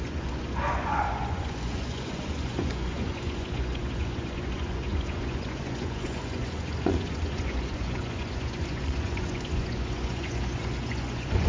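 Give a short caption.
Battered pork pieces deep-frying in a pot of hot oil: a steady sizzle and bubbling, with a few brief knocks spread through it.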